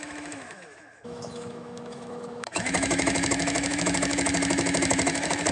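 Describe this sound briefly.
Cool Maker Sew N Style battery-powered toy sewing machine running as it sews felt, a steady motorized hum.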